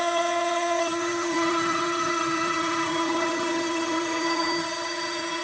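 Stepcraft 840 CNC router's spindle motor running at a steady speed with a whine made of several pitches, over a hiss from the cut, while milling a bassoon reed blank. About a second in it gets somewhat quieter as some of the upper tones drop out.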